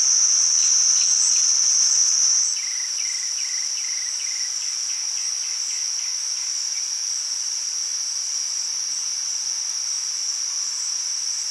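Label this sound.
insects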